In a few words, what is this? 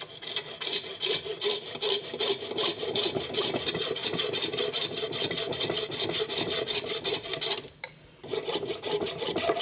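coping saw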